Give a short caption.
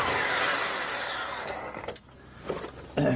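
Traxxas E-Revo RC truck's electric motor and drivetrain running flat out with the wheels spinning free in the air, a high whine over loud gear noise, fast enough to balloon the tyres.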